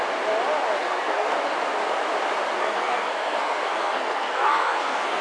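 Ocean surf breaking and washing up onto a sandy beach: a steady, even rush of waves.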